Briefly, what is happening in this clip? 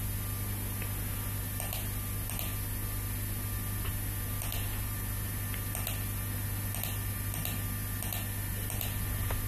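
Typing on a computer keyboard: scattered single keystrokes.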